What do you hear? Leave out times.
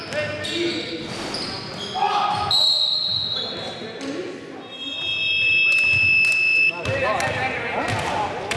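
Live sound of an indoor basketball game: the ball bouncing on the hardwood amid players' shouts and chatter, echoing in a large gym hall.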